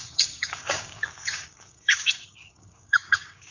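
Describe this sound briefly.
Outdoor animal sounds: scattered short chirps and sharp clicks over a steady high-pitched tone.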